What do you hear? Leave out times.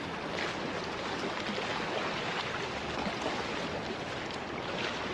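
Steady rush of the flooded Androscoggin River's fast-moving high water along the bank.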